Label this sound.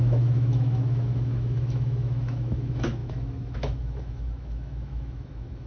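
walk-in freezer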